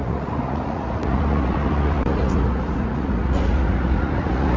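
Steady background rumble of road traffic.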